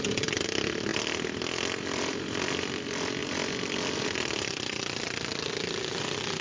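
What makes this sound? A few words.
lawnmower engine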